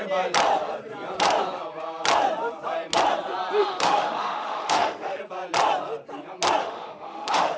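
A large crowd of men beating their chests in unison (matam): one loud, sharp slap of many hands together, a little under once a second, nine in all. Between the slaps, the mass of voices calls out.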